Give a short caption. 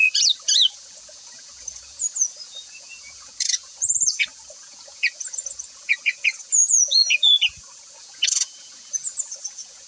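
Brown-chested jungle flycatcher (sikatan rimba dada coklat) singing in short bursts of high, quick whistled phrases with rapid up-and-down slurs and trills.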